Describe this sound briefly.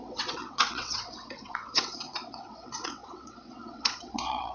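Scissors snipping into a hard plastic clamshell package, with irregular sharp snips, cracks and crinkling of the stiff plastic.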